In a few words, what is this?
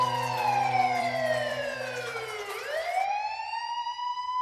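siren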